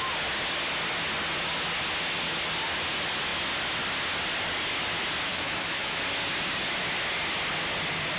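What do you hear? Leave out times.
Racing ATV engines running around an indoor stadium arena, blended with crowd noise into a loud, steady wash.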